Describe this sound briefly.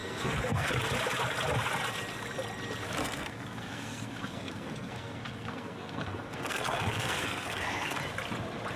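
Water trickling and splashing around a fishing boat, with a steady rushing noise that swells and fades.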